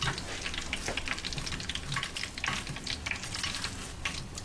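Hot oil deep-frying breaded shrimp skewers, a steady sizzle full of irregular sharp crackles and pops.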